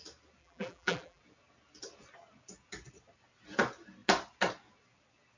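Computer mouse clicking: about seven faint, short clicks at irregular intervals, some close together in pairs, as objects are selected on screen.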